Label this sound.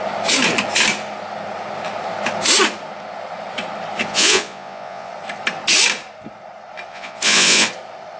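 impact wrench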